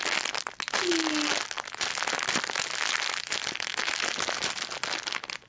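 Clear plastic packaging crinkling and crackling close up as a bread-bun foam squishy is squeezed inside it.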